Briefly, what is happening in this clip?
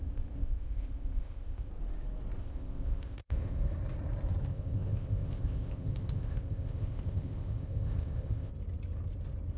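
Camper van driving, heard from inside the cab: a steady low rumble of engine and road noise.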